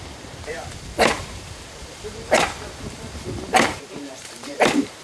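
Four axe blows biting into a live oak limb, a little over a second apart, each a sharp chop. The limb is being cut from its other side so that it does not split as it comes down.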